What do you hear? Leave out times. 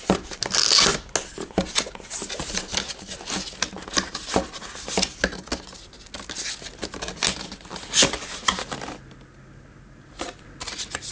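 Cardboard packaging being opened by hand: flaps and the insert scraping, clicking and rustling in short bursts.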